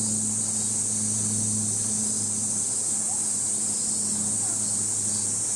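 Steady high-pitched drone of a summer cicada chorus, with a low steady hum underneath.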